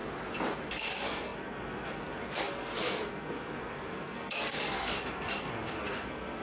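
Small balls clinking against drinking glasses: several sharp, glassy clinks at irregular intervals as balls are dropped into the glasses and a glass is moved. A steady hiss runs underneath.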